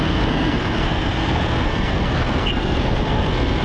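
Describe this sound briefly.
Hero XPulse 200 4V Pro motorcycle's single-cylinder engine running on the move, with wind rushing over the microphone.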